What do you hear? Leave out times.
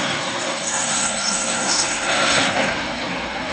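Iveco Acco garbage truck's Cummins ISC diesel engine revving up and down several times.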